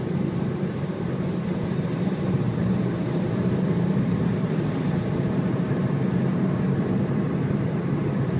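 Interior noise of a car driving at steady speed: a low, steady hum of engine and tyres on the road, heard from inside the cabin. It grows slightly louder about two seconds in.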